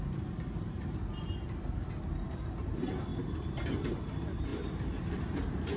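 Steady low rumble of street traffic, with background voices and a few sharp clicks and clatters in the middle.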